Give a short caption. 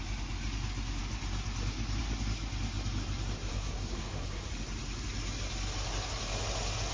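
A 5.3 LS V8 in a 1968 GMC Suburban running steadily. It is running smoothly now that a new cam sensor has been fitted.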